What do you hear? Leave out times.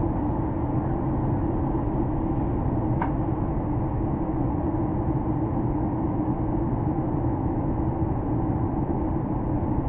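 Steady roar inside the cabin of a Boeing 737-800 in flight: airflow and the CFM56 turbofan engines heard from a window seat.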